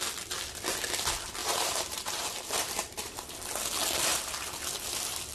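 Clear plastic bag holding packets of diamond painting drills crinkling and rustling as it is handled, in irregular bursts of small crackles.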